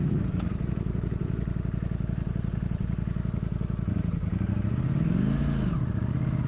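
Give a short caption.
Motorcycle engine running steadily while riding.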